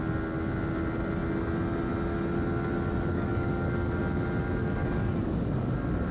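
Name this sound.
motorcycle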